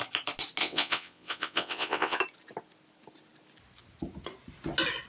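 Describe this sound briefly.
Metal fork clicking against a glass mixing bowl while stirring mashed cauliflower.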